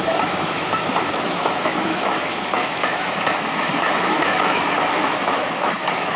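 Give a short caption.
A rake of British Rail Mark 1 passenger coaches rolling past. The wheels rumble on the rails with a run of regular clicks as they cross the rail joints.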